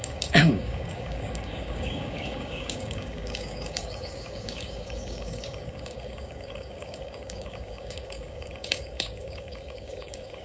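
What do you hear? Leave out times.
Outdoor background noise.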